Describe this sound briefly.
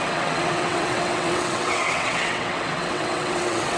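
Canister vacuum cleaner running steadily, its floor nozzle sucking up sanding dust from a sanded parquet floor, with a steady motor hum under the rush of air. A few brief knocks come through along the way.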